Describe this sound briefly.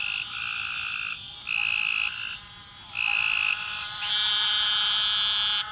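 A loud chorus of frogs calling.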